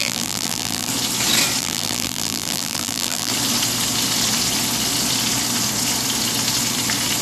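A metal spoon scraping and tapping against a glass pie dish while food is spooned onto it, with two short sharp sounds about half a second and one and a half seconds in. A steady hiss runs underneath.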